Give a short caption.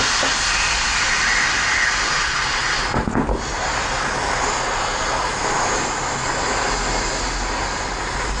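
Intex inflatable camping pillow being deflated by hand.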